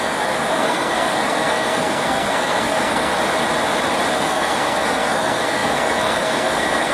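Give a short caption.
Outdoor air-conditioning condensing unit running: a steady fan-and-compressor noise with a faint steady whine through it.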